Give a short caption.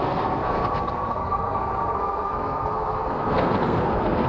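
Electric bike's 750-watt hub motor whining under load on a hill climb: one steady high whine that creeps slowly up in pitch. Under it runs a rush of wind on the microphone and tyre noise on asphalt.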